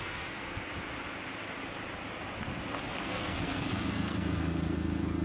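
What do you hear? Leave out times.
2000 Mazda Miata's 1.8-litre four-cylinder engine, breathing through an Enthuza XR axle-back with a Magnaflow straight-through muffler and a straight pipe in place of the resonator, approaching at low speed.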